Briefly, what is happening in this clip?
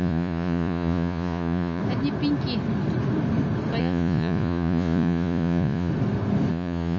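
Steady road noise of a car driving at speed, heard inside the cabin: tyre and engine rumble.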